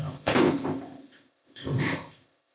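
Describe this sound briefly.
Objects scraping, rubbing and knocking as they are handled, in several bursts with short gaps.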